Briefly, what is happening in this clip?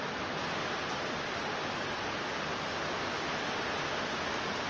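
Heavy rain pouring down steadily in an even, unbroken rush, with no thunder.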